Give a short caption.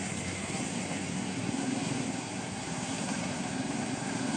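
Can-Am Outlander 650 Max quad's V-twin engine running steadily at low speed as the quad is driven slowly around on snow, the engine note fading gradually.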